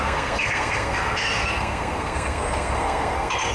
Maintenon, France - Crows war
This is the second time I put a recorder in this wood. As it's private, nobody is going here. Crows and jackdaws live on an elevated tree. Every evening, quite early, these birds talk about their day. I put a recorder, hidden, on an abandoned trunk. There's less cars than yesterday as everybody is sleeping after the too fat Christmas repast. It was the quite only and last chance to record the birds. Unfortunately, a long painful plane... This is the crows war, every early evening in winter it's like that. There's no other moment as this in daylight times, groups are dislocated in the fields, essentially to find food.